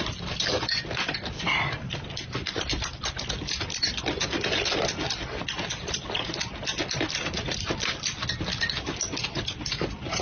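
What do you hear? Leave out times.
Close-miked table and eating sounds: spoons clinking against glass cups of corn soup and chopsticks tapping on dishes, in a dense, irregular run of small clicks and knocks, along with sipping and chewing.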